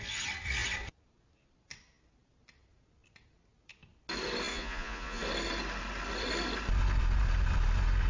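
A steel bar is ground against a motor-driven grinding wheel: a loud, steady grinding noise starting about four and a half seconds in, with the motor's low hum getting louder partway through, then cutting off near the end. Before it comes a second and a half of sawing on a threaded rod clamped in a vise.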